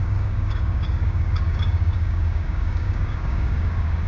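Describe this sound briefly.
CSX freight train passing.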